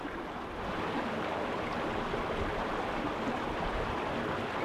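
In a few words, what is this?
stream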